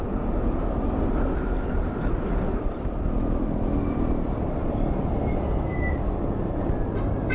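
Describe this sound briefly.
Motorcycle engine running and road noise while riding along a road, under a heavy, steady wind rumble on the microphone.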